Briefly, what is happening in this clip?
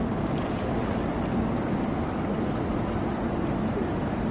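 Steady hum of ship engines under a continuous rush of water, with wind on the microphone.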